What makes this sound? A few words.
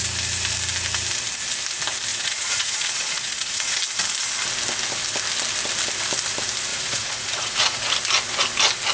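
frying food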